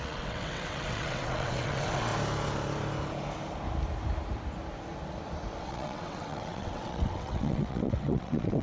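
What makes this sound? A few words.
motor vehicle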